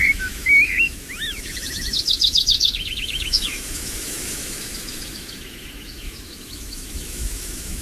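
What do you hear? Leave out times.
Birdsong.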